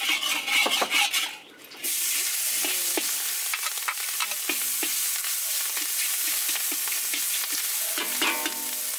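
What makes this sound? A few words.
frying food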